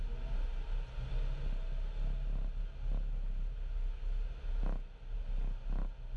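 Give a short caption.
Heavy farm machinery running with a steady deep rumble while a feed mixer is loaded, with several sharp knocks and clatters scattered through.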